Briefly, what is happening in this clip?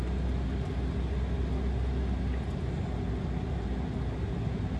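Cabin noise inside an Embraer E190 airliner on approach: a steady low rumble of airflow and its two GE CF34-10E turbofans, with a few faint steady engine tones above it.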